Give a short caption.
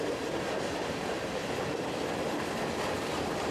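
Norfolk Southern manifest freight train rolling past: a steady rumble of wheels on rail with many clicks and clatter from the cars.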